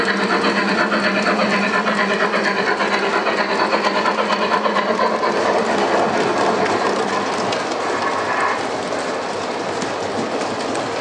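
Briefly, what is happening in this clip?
Gauge 1 model trains running over the track: a steady rolling rattle with quick clicks of the wheels over rail joints.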